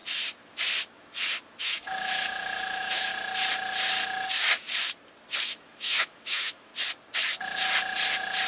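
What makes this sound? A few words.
airbrush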